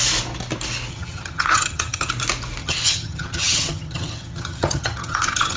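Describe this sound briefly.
Handheld adhesive tape runner pulled along cardstock tabs in several short, irregular strokes, with the card folded and handled in between, over a faint steady low hum.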